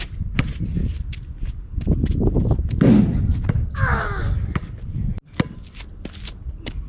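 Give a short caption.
A basketball dribbled on an asphalt street: a run of short, sharp bounces at uneven spacing.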